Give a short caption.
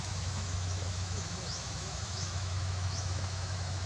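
Outdoor ambience: a steady low hum under a faint hiss.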